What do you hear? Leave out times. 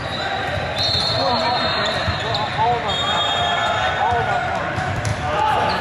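Indoor volleyball rally in a large, echoing sports hall.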